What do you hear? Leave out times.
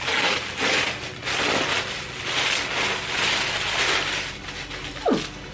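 Tissue paper rustling and crinkling in irregular bursts as it is pulled open and folded back in a box.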